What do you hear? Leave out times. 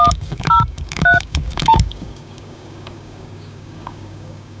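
Nokia 6150 mobile phone keypad being pressed to dial.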